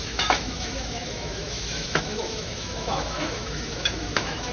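Food sizzling on a hibachi steakhouse's flat-top griddle, with three sharp clacks over it.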